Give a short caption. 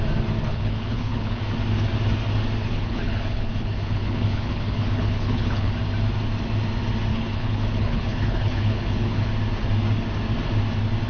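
John Deere tractor's diesel engine running steadily at full throttle, heard from inside the cab, as the tractor pulls a subsoiler through the soil under heavy load.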